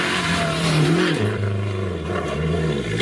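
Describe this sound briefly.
Rally car engine revving hard along a tarmac mountain stage, its pitch rising and falling with throttle and gear changes.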